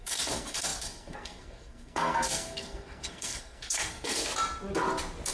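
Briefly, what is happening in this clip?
Steel swords clashing in a cut-and-thrust melee.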